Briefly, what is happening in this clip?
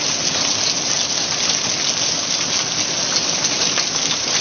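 Small hailstones pelting a concrete pool deck and the pool's surface: a dense, steady patter of countless tiny hits over a continuous hiss.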